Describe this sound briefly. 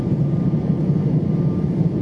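Steady cabin noise inside an Airbus A320-232 on the ground, its IAE V2500 engines at idle, with a thin steady whine running through the low hum.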